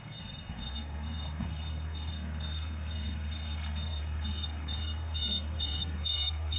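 Dump truck reversing: its back-up alarm beeps about twice a second, getting louder as it comes closer, over the steady low drone of its engine, which picks up about half a second in.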